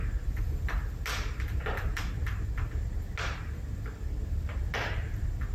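Wood fire in a fireplace crackling faintly, with irregular sharp pops over a low steady rumble.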